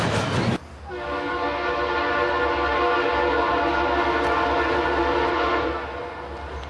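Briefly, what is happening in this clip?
Double-stack intermodal freight train rolling past close by with a rumble and rhythmic wheel clatter.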